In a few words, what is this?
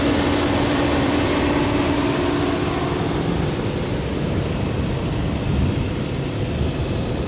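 car engine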